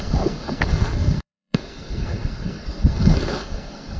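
Rustling through bracken and dry brush as someone walks through the cover, with wind rumbling on the microphone. The sound cuts out completely for a moment about one and a half seconds in.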